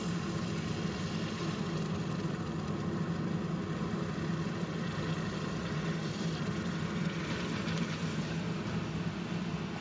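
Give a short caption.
Orange-hot steel spring fuller quenched in a bucket of water.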